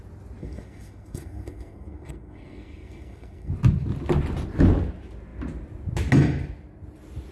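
Toilet cubicle door with a metal slide bolt being handled and pushed open: three knocks and clunks about a second apart in the second half.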